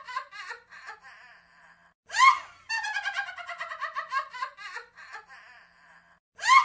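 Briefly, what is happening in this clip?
Witch's cackle: a sharp rising shriek.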